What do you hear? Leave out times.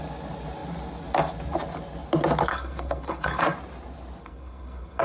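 Clinks and rattles of a stainless steel cup and the metal pad holder of a Senseo Latte Duo pod coffee machine being handled and fitted into place: a series of sharp metallic knocks in clusters.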